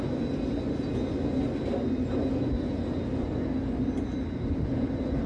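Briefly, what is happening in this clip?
Steady mechanical hum of a supermarket bakery's equipment and ventilation.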